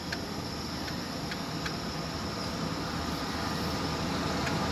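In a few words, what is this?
insects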